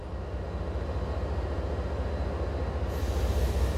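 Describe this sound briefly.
MBTA commuter train led by HSP46 diesel locomotive 2033 pulling into the station. The engine's rumble grows louder as the locomotive draws near and passes close.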